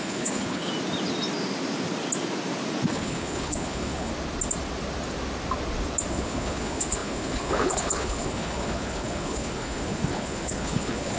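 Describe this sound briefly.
Steady rush of flowing river water.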